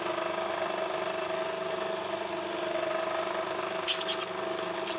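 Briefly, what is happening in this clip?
An electric workshop machine motor runs at a steady speed with a constant pitched hum.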